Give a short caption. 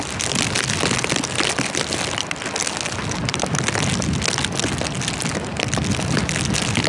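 Footsteps crunching through fresh, deep snow, with many small irregular crackles.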